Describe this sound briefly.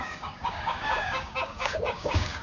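Chickens clucking and a rooster crowing, over the repeated knocking strokes of a long bolo knife cutting a tuna into steaks on a wooden board.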